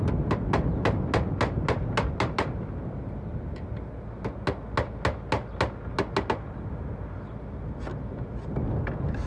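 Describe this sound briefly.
A hammer nailing round-ended roofing slates onto a chimney.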